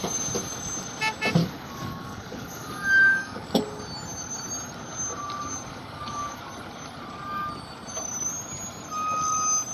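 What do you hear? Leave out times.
Heavily loaded multi-axle Ashok Leyland goods truck running slowly past and around a sharp bend, its diesel engine and tyres making a steady rumble.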